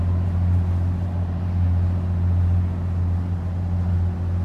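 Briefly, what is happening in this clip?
Ferry boat's engine droning steadily, heard from inside the cabin.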